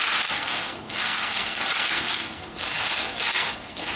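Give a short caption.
Cut napa cabbage leaves being tossed with chili seasoning by a gloved hand in a glass mixing bowl.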